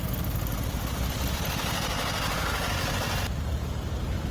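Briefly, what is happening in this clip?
Street traffic: a steady low rumble of road vehicles.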